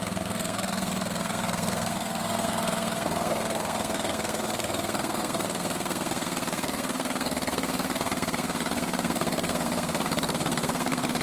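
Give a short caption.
Small vintage diesel tractor engine running steadily under load, pulling a tractor-pull sled.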